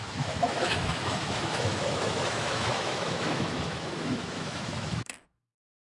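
Ocean surf washing on a rock jetty, mixed with wind buffeting the microphone, as a steady rushing noise that cuts off abruptly to dead silence about five seconds in.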